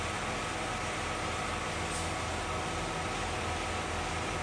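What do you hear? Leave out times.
Concrete boom pump truck's engine and hydraulics running steadily: a continuous low rumble with several steady humming tones over it.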